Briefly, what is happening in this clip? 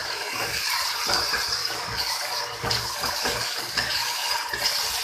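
Thick masala gravy sizzling in a kadhai on the gas flame as a spatula stirs green peas through it, with light, irregular scrapes and taps of the spatula on the pan.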